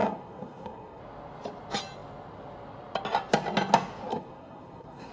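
A tray clinking and knocking against the clear acrylic positioning jig and the bed plate of a fiber laser marker as it is set and nudged into place: a few knocks at first, one about one and a half seconds in, then a quick run of clinks around three to four seconds.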